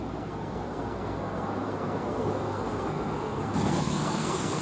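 UD Quester heavy truck's diesel engine running as it approaches on a wet road, with traffic noise around it. A loud hiss sets in suddenly near the end as the truck draws close.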